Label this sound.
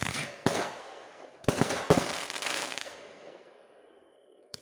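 fireworks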